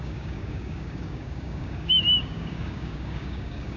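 A short two-note whistle about halfway through, each note rising and falling, over a steady low background rumble.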